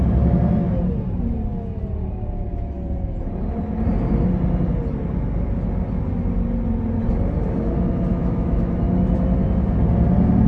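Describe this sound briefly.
Solaris Urbino 18 III articulated bus's DAF PR228 diesel engine and Voith automatic gearbox, heard from inside the passenger cabin.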